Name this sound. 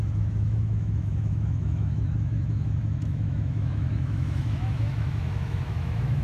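car engine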